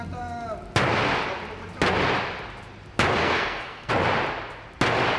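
Sledgehammer blows on a Toyota Agya's laminated windscreen: five hard cracks about a second apart, each dying away, with the glass crazing but holding. A short shout comes just before the first blow.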